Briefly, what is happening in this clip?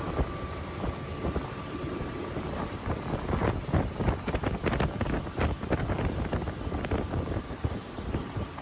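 Twin 300 outboard motors running at cruising speed, mixed with the rush of the hull and wake through the water and wind on the microphone.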